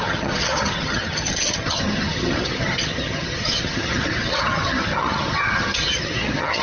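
A spoon and fork clinking and scraping against a metal serving tray and china plates as rice is dished out: light, scattered clinks several times over.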